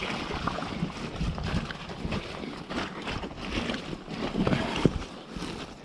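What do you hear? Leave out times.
Mountain bike being ridden along a muddy trail: continuous noise of tyres rolling over dirt and through wet mud, with frequent small rattles and knocks from the bike over rough ground.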